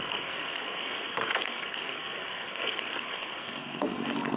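Kayak paddles dipping and splashing in calm river water, with a few sharper splashes or knocks about a second in. Near the end an engine starts up and runs at a steady, pulsing idle.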